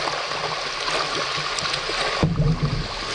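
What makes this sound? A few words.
river water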